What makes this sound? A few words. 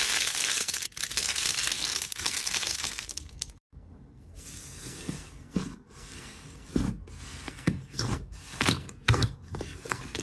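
slime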